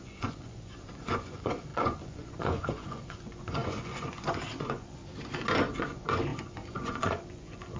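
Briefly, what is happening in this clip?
Plastic charger and battery casings being taken apart by hand with Torx screwdrivers.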